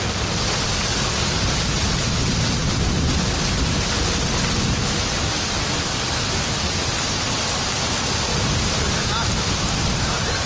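Wind buffeting the microphone: a steady rushing hiss over a gusting low rumble, strongest about two to three seconds in. Faint distant voices near the end.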